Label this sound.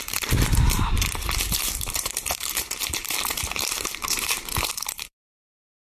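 paper wrapping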